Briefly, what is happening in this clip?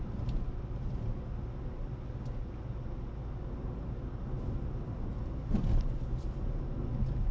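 Steady low rumble of a car driving on the road: engine and tyre noise, with a few short knocks from bumps along the way.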